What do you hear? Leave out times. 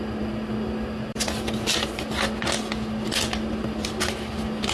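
Clear plastic packet and thin paper lace die-cuts crinkling and rustling as they are handled and pulled out by hand.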